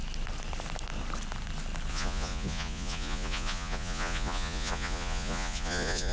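Rain falling on a rain jacket and the camera: irregular small ticks of drops over a steady hiss, with a brief rustle about five and a half seconds in.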